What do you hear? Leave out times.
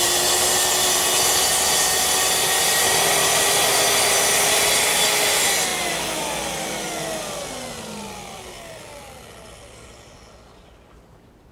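Festool TS 55 plunge-cut track saw cutting along its guide rail through a sheet of plywood, the blade set 26 mm deep so it also cuts into the sacrificial table underneath.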